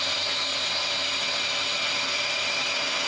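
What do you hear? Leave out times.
Metal lathe running while a cutting tool works brass bar stock.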